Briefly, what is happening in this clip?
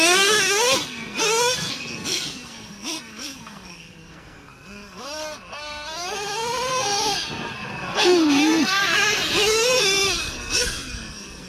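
Traxxas Revo 3.3 nitro RC truck's small two-stroke glow engine idling steadily.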